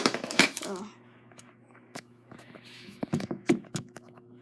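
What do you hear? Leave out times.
Marbles and small plastic toys clattering, clicking and knocking irregularly on a wooden table and the floor as they are handled, dropped and roll.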